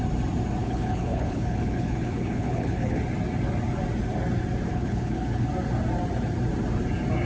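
Steady low mechanical hum with a faint steady tone over it, cutting off suddenly near the end.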